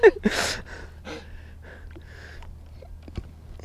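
A sharp gasp about half a second in, followed by quieter breathing, a couple of faint clicks near the end and a low steady hum.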